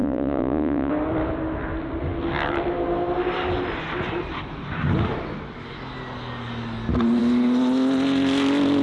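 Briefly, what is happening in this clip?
Twin-turbo BMW GT3 race car engine at full throttle on track. Its note climbs through each gear and drops at each upshift, over several passes, with a few short sharp cracks.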